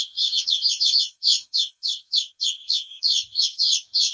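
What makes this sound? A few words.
chicks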